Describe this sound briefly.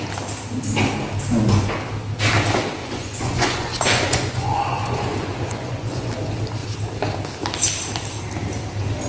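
Sheets of origami paper being folded and creased by hand, giving irregular rustles and crinkles, with a faint steady hum underneath.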